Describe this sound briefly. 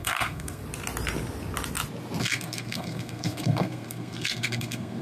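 Plastic 3x3 Rubik's Cube being turned by hand.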